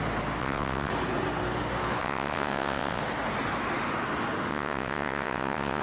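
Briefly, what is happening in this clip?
City street traffic: motor vehicles running and passing, with people talking in the background.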